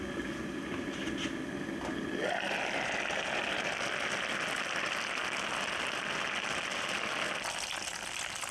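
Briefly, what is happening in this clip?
Water being poured into a cast-iron pot of vegetable soup.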